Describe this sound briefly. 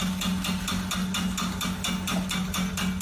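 Small corn-puff snack extruder running.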